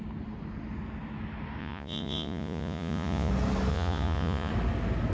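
Road traffic on a city street, with a vehicle growing louder as it passes in the second half, and a short high beep about one and a half seconds in.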